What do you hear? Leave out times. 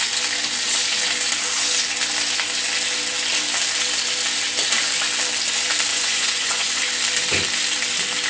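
Chicken pieces sizzling in hot ghee in a black wok, lightly frying at the first stage of cooking, while a slotted metal spatula stirs and turns them.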